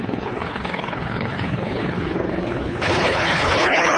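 Low-flying military helicopter's rotor chopping steadily; about three seconds in it cuts to the louder rotor noise of two Mi-24 gunships passing low overhead.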